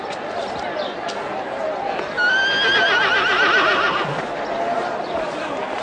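A horse whinnies once: a quavering call about two seconds long that starts a little before halfway and falls slightly in pitch, the loudest sound here, over a low murmur of voices.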